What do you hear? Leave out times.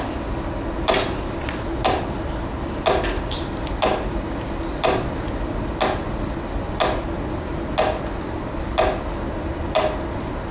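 Pyramid metronomes ticking faintly.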